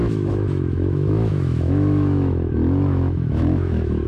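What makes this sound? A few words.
dirt bike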